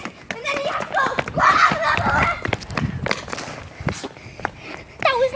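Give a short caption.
Children's voices shouting and calling out, with short knocks and scuffs of feet running on asphalt.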